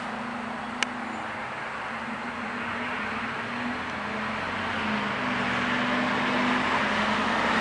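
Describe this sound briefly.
New Flyer C40LF CNG transit bus with a Detroit Diesel Series 50G natural-gas engine driving past.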